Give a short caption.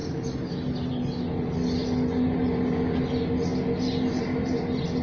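Birds chirping over and over in short calls, with a steady low hum underneath.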